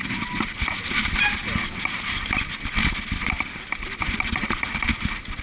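Mountain bike riding down a rough, wet dirt trail: low tyre rumble and wind on the microphone, with sharp rattles and knocks from the bike jolting over bumps, loudest about a third and halfway through.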